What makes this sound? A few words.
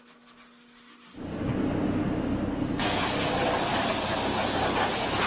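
truck engine, sanding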